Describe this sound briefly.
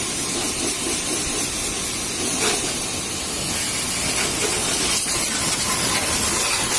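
High-pressure washer jet hissing steadily as it sprays water over a motorcycle's engine, crash guard and wheel.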